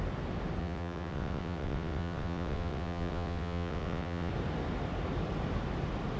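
Wind buffeting the camera's microphone: a steady low rushing noise with irregular rumbling gusts at the bottom.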